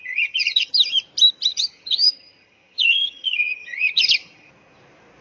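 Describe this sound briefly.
Oriental magpie-robin (kacer) singing loud phrases of rapid, varied high whistled notes, one phrase after another with short pauses between.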